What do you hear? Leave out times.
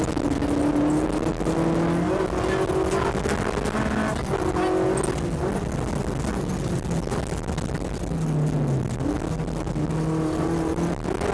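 Peugeot 205 rally kit car engine heard from inside the cabin, driven hard: the revs climb and drop sharply several times as the gears are changed, over constant road and gravel rumble.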